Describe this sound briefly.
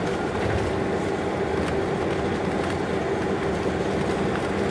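Steady drone of a moving road vehicle heard from inside the cabin: road and engine noise with a constant two-note hum.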